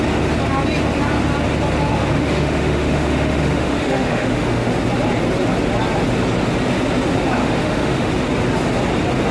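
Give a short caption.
Diesel bus engines idling at a terminal under crowd chatter.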